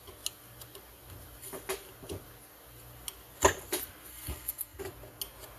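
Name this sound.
screwdriver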